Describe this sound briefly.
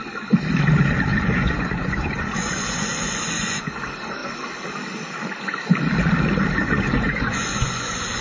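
Scuba diver breathing through a regulator underwater. Each breath is a short hiss on the inhale.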